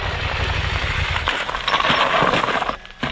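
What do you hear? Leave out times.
KTM adventure motorcycle riding up a gravel track with a deep rumble and tyre crunch.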